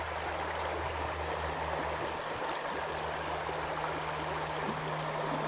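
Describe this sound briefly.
Shallow river riffle running over stones: a steady rushing and babbling of water.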